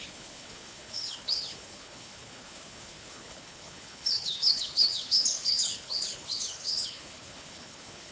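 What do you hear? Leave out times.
Forest songbirds singing.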